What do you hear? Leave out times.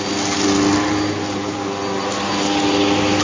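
Hoover WindTunnel upright vacuum cleaner running on carpet, sucking up a thick pile of dust and lint. A steady motor whine whose pitch shifts up and down, over rushing air that swells and fades.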